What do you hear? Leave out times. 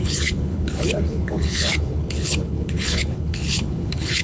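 Knife blade drawn back and forth across a sharpening stone in about nine quick rasping strokes, raising a burr on the edge.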